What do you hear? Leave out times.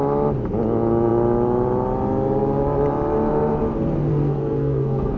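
Kawasaki Z900's inline-four engine accelerating under load.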